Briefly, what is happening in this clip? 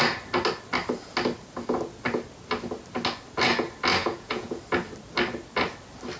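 Threaded metal adapter being screwed by hand into the head of a Neptune 500 Series metering pump.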